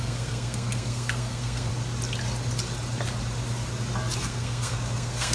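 Thick tomato and ground-beef sauce being stirred with a wooden spoon in an enamelled cast-iron pot, with faint scattered pops and squelches as it simmers, over a low steady hum.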